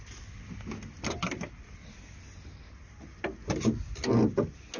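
Front grille panel of a Sinotruk HOWO truck cab being handled and opened: clusters of clunks and rattles, a short one about a second in and a louder, longer one in the second half.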